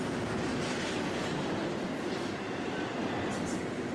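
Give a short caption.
Double-stack intermodal freight train rolling past at speed: a steady, loud rumble of steel wheels on rail with the clickety-clack of wheels over rail joints.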